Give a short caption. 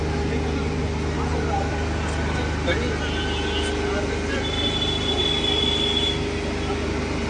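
Steady low hum of an idling vehicle engine amid road traffic.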